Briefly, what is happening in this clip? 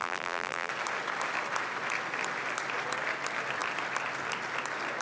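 Large audience applauding steadily.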